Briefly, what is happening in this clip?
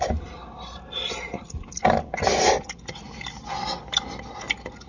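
A person chewing instant noodles, with scattered small clicks and short rustling scrapes from a paper noodle cup being handled.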